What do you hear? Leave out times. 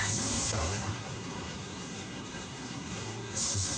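Inside a ZiU-682G trolleybus.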